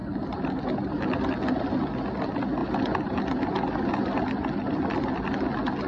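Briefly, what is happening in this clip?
Heavy thunderstorm rain pouring steadily, a dense hiss with many small ticks of drops striking close by.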